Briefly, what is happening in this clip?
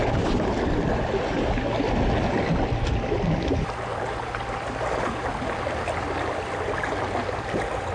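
Steady wash of sea water against breakwater rocks.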